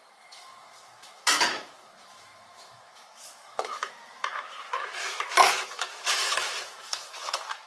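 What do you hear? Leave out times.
Metal teaspoon clinking against a ceramic cup.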